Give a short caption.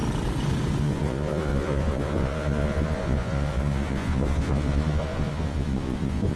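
Motorcycle engine running at a steady pace, with heavy wind rumble on the microphone while moving along the road.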